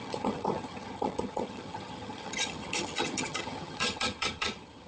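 A metal fork clinking against an aluminium pot of boiled sweet potatoes as salt is stirred in: scattered sharp clinks, with a quick run of louder ones about four seconds in.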